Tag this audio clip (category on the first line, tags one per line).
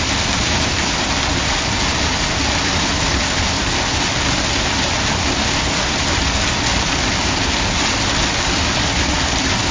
Sound effects > Natural elements and explosions
water
urbain
FR-AV2
France
Early
NT5
Early-morning
Tarn
Tascam
Mono
Albi
81000
Outdoor
Single-mic-mono
2025
Rode
City
handheld
waterfall
Saturday
WS8
Occitanie
hand-held
Wind-cover
morning